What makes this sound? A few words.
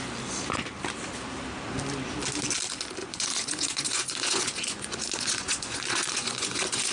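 card pack wrapper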